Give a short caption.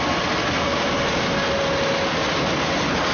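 Twin Pratt & Whitney Canada PW545B turbofans of a Cessna Citation XLS business jet running at low taxi power: a steady rushing noise with a faint steady whine.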